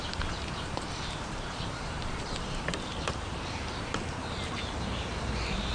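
A few sharp, isolated taps, spaced a second or so apart, over faint background bird chirping.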